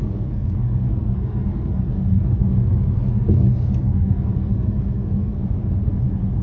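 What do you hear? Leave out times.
Steady low rumble of a car driving at highway speed over a concrete bridge deck, heard from inside the car: tyre and engine noise.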